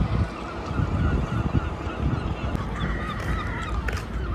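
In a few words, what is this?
bird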